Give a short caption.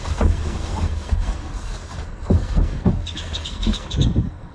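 A rag wiping and rubbing against the plastic inside of a wheelie bin, with wind rumbling on the microphone.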